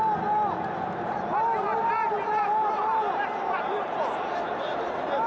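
Several voices shouting over one another in a large sports hall: spectators and coaches calling out to the two grapplers.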